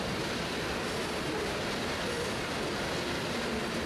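Covered hopper cars of a BNSF freight train rolling past: a steady rumble of steel wheels on the rails.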